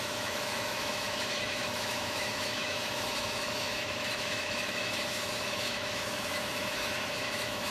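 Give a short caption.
A shoe-repair finishing machine's electric motor running with a steady hum, with the hiss of abrasion as a shoe is worked against the spinning wheel. The hiss eases briefly a few times.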